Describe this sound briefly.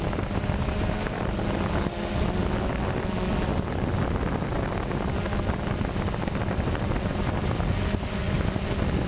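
Electric motors and propellers of a DJI Phantom quadcopter humming steadily in flight, heard from the onboard camera.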